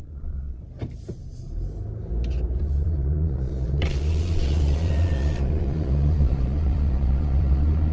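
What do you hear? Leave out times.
Car engine and road noise heard from inside the cabin while driving.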